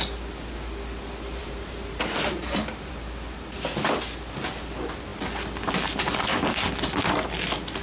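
Paper instruction sheets rustling as they are lifted out of a cardboard box and unfolded by hand, in several short bursts with a busier stretch near the end.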